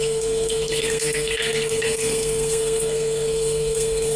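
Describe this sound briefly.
Liquid squeezed by hand from grated potato, dripping and trickling into a glass bowl: a few scattered drips.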